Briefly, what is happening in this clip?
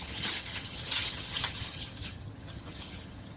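Bubble-wrap plastic packaging crinkling and tearing as it is pulled open and off the board.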